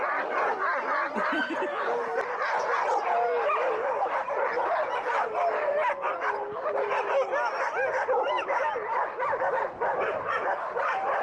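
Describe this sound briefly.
A team of sled dogs in harness barking and yelping all at once, many voices overlapping without a break, with some long sliding howls, the clamour of dogs hitched to the sled and waiting to run.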